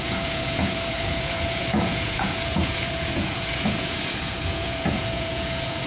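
Sliced onion and green bell pepper sizzling in a nonstick frying pan while being stirred, the spatula knocking and scraping against the pan every second or so, with the sharpest knock a little before halfway.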